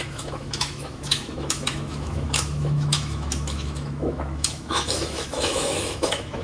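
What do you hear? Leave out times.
Close-miked eating of braised pork intestine.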